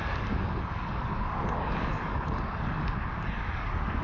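Steady wind buffeting on an action camera's microphone and tyre noise as a gravel bike rolls along wet pavement, with a few faint ticks.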